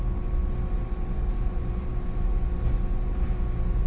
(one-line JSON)
{"title": "Su'ao Township, Yilan County - Local Train", "date": "2013-11-07 13:18:00", "description": "Yilan Line, Local Train, from Su'ao Station to Su'aoxin Station, Binaural recordings, Zoom H4n+ Soundman OKM II", "latitude": "24.60", "longitude": "121.84", "altitude": "26", "timezone": "Asia/Taipei"}